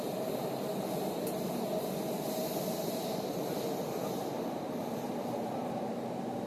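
Doha Metro train running at speed through a tunnel, heard from inside the front of the carriage: a steady rumble and hiss of motion with a faint hum underneath.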